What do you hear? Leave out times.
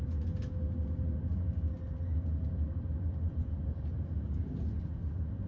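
Inside the cabin of a Shinkansen bullet train pulling out of a station: a steady low rumble of the car running on the track, with a faint whine now and then.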